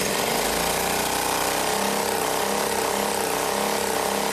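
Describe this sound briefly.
Briggs & Stratton 5 hp air-cooled outboard motor running in forward gear with the propeller out of the water. It is revved up briefly, drops back to idle.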